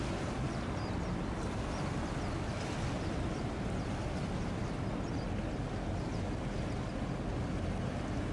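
Steady low rumble of a large container ship under way, mixed with water washing and wind on the microphone.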